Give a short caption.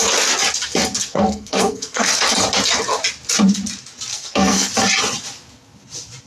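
A serrated knife scraping and knocking against a plate as a tomato is cored and its insides scraped out: irregular clicks and scrapes.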